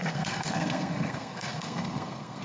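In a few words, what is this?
roller skis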